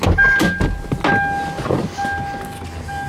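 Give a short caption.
Clicks and knocks of someone moving about the cab of a 2004 Toyota 4Runner, while the vehicle's warning chime beeps repeatedly with the driver's door open.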